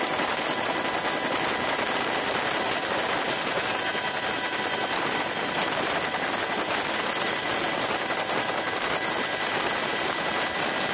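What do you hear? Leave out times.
Bell UH-1 Huey helicopter in flight, heard from aboard: a steady rapid chop of the rotor blades over continuous turbine noise with a steady whine. The noise holds level the whole time, with no change in pitch.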